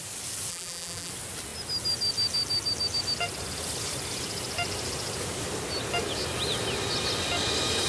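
Outdoor ambience with a steady hiss that slowly grows louder. A bird trills quickly on one high, slightly falling note about two seconds in, and gives a few scattered high chirps later.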